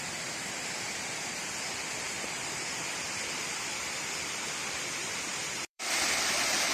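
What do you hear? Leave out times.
Steady rush of water from a mountain stream and waterfall.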